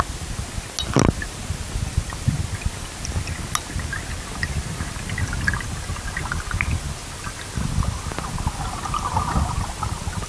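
Underwater ambience heard through a camera in its housing: a steady low rumble of moving water with a few sharp clicks and knocks, the loudest about a second in.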